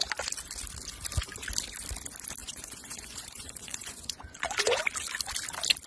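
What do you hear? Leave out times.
Water pouring steadily out of the open end of a pipe and splashing onto rocks, with a few brief whooshes that fall in pitch.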